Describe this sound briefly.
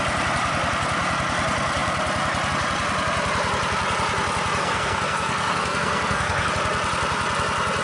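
Single-cylinder diesel engine of a two-wheel hand tractor (walking tractor) running steadily under load as it ploughs through a flooded rice paddy.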